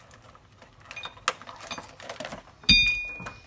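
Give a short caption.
Plastic and cardboard packaging being torn and crinkled open by hand, with a steady run of crackles, clicks and rattles of the metal parts inside.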